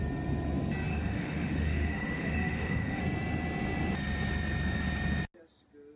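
Small aircraft's engine running loud inside the cabin: a steady low drone with high, even whining tones over it. It cuts off suddenly about five seconds in.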